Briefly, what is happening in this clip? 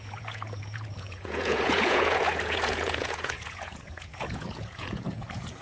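Channel catfish feeding at the surface of a pond, churning and splashing the water in irregular bursts of crackly splashing as they take the feed.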